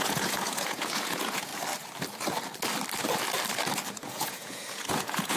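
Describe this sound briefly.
Plastic packaging crinkling and rustling as it is handled, in dense irregular crackles with a few sharper snaps.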